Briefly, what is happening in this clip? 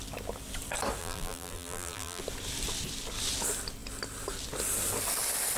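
Small clicks and crunches of a mouthful of edible chalk being chewed.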